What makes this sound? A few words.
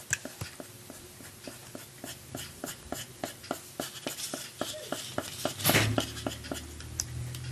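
paintbrush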